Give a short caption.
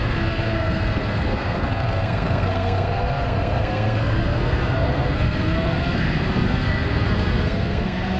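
Two-stroke kart engine heard onboard, its pitch climbing on the straights and falling away under braking into the corners, over and over.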